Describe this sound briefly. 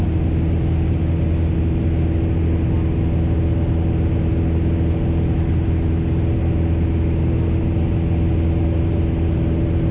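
Piper PA-28's piston engine and propeller droning steadily, heard inside the cockpit.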